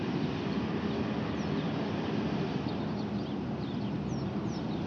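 Steady low background hum of room ambience, with small birds chirping faintly now and then: a few short falling chirps, clearest near the end.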